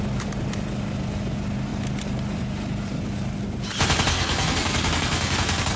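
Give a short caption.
Golf cart engine running.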